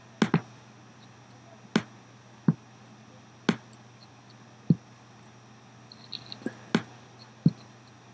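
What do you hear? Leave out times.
Computer mouse clicking.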